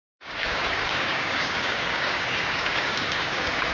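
Steady rain falling on leaves and ground, an even hiss with a few louder drop ticks, starting about half a second in.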